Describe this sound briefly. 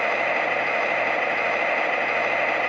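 MTH RailKing ES44AC O-gauge diesel locomotive's onboard sound system playing a steady diesel engine running sound through its small speaker.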